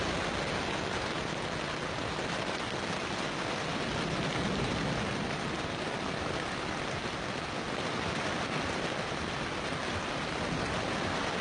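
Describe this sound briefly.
Heavy rain pouring down in a storm, a steady even hiss of rain on surfaces.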